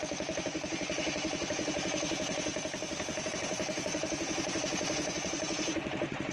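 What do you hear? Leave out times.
Homemade circular sawmill running steadily, its engine driving the blade as it rips coconut-wood planks fed through by hand.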